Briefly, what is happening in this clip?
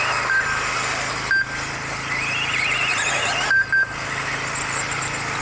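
Radio-controlled 2WD off-road buggies racing around a track, their motors whining up and down as they accelerate and brake. The sound cuts out briefly several times.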